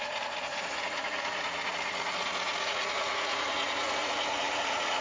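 Swimming-pool pump's electric motor running with the noise of a failed bearing, which went out when the pump ran dry during a pool leak. It grows louder over the first couple of seconds, then holds steady.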